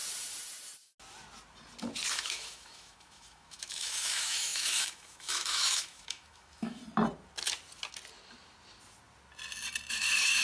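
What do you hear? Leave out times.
Steel cleaver edge being honed with a round hand-held sharpening stone.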